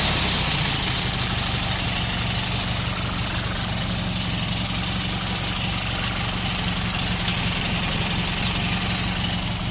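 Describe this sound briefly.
A 16 hp 656 cc twin-cylinder Briggs & Stratton engine running through dual chrome exhaust pipes taken from a police motorcycle.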